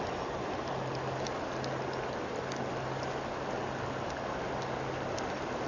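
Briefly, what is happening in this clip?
River water flowing over a riffle: a steady rush of moving water. A faint low hum comes and goes underneath it.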